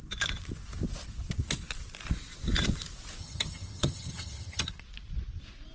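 A pickaxe striking stony, dry ground, one sharp blow roughly every second as the soil and rocks are dug out.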